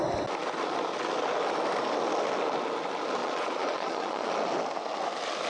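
Skateboard wheels rolling steadily over rough asphalt, a loud, even rolling noise that comes in about half a second in.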